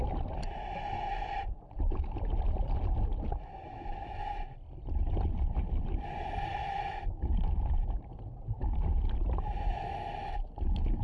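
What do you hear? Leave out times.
A diver breathing underwater through a regulator.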